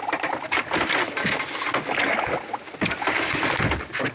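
Sea water lapping and splashing against the side of a small fishing boat, with scattered light knocks and clicks.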